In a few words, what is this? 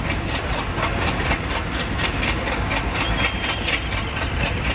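train horn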